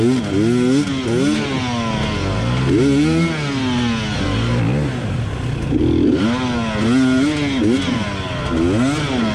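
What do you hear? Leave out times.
Enduro motorcycle engine revved hard and let off again and again.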